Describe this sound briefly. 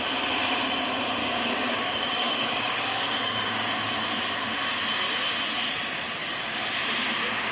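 Boeing 777's two GE90 turbofan engines running as the airliner rolls and turns on the runway: a loud, steady jet rush with a high whine over it.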